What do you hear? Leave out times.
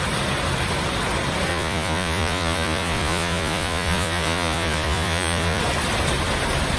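Heavy rain pouring steadily, a dense even hiss with no let-up.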